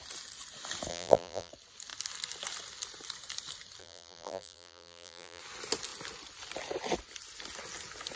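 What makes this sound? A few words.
footsteps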